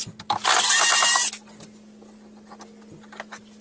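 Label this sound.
power drill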